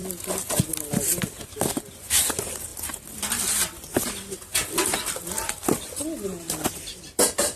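A dove cooing repeatedly in low, smooth, rising and falling notes, mixed with scattered sharp clicks and knocks.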